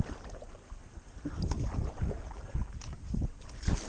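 Canoe being paddled: paddle strokes and water sloshing against the hull, with irregular knocks and thumps of the paddles against the canoe.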